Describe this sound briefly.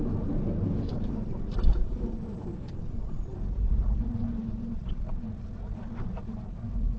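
Semi-truck running down the road: a steady low engine drone and road rumble.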